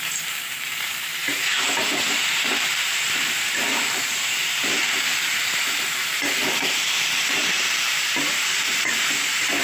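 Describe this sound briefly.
A steel spatula stirs and scrapes potatoes, soya chunks and fresh tomatoes around a steel kadai, with frequent clinks and a steady sizzle of frying over a gas flame.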